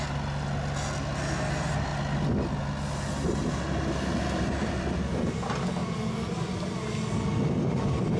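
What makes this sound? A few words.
excavator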